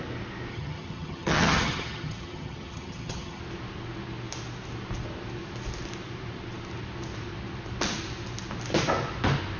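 A man's shoes landing hard on a Ferrari 488's windshield: one loud thud about one and a half seconds in as he jumps on the glass, with faint ticks after it. Three smaller thumps near the end as he steps down off the car.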